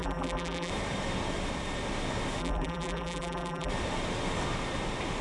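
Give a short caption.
Metrorail subway train standing at an underground platform: a steady, loud running noise from the train.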